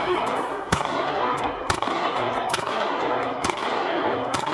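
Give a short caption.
Unsuppressed VZ 61 Skorpion in .380 being bump-fired.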